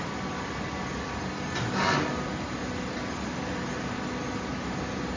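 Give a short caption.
TCM horizontal hydraulic baler running with a steady mechanical hum. A few sharp clanks break in.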